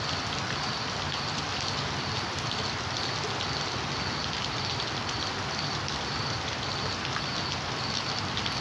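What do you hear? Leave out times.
Steady rain falling.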